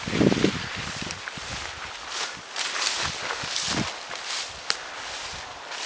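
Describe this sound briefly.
Footsteps of a person walking outdoors, irregular steps.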